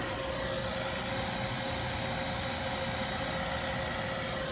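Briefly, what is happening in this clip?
Portable refrigerant recovery machine running steadily, its compressor and fan pulling the refrigerant out of a heat pump system, with a steady hum and whine.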